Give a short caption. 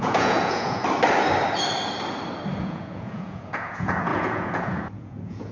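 Squash rally.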